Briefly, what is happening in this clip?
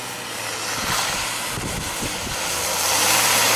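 Jeep Grand Cherokee WK2's diesel engine pulling hard through deep mud.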